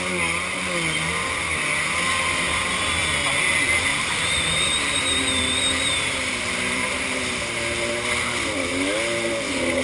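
Kawasaki X2 stand-up jet ski's two-stroke twin engine running at speed, its pitch rising and falling with the throttle, under spray and wind noise. Near the end the pitch dips sharply and climbs again.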